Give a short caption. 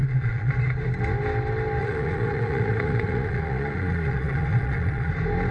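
Polaris RZR side-by-side's engine running under way on a dirt road.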